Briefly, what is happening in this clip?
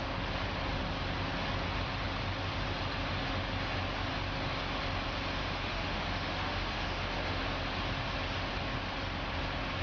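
Truck-mounted, engine-driven pressure washer running steadily at a constant speed, with a low hum and a dense hiss from the high-pressure spray.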